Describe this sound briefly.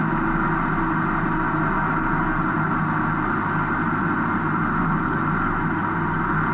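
Car driving at steady speed on a dual carriageway, heard from inside the cabin: a constant hum of engine and tyre road noise.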